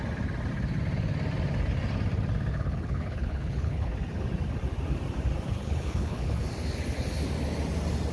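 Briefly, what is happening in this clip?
Heritage steam train moving slowly along the platform: a steady rumble of carriage and wagon wheels on the rails.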